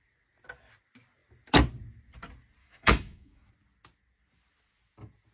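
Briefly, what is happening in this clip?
Wooden cabinet doors knocking shut.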